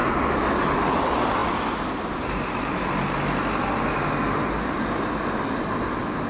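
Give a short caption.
Busy main-road traffic noise around a Toyota Camry 2.5 L hybrid moving slowly, mostly on its electric motor, so its own engine is barely heard.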